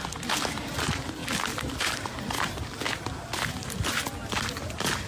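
Footsteps at a steady walking pace, about two a second, picked up close by a handheld phone, with faint voices in the background.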